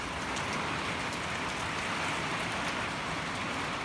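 Heavy rain pouring steadily: an even hiss with a few scattered sharp drop taps.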